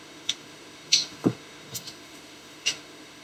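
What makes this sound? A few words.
board pieces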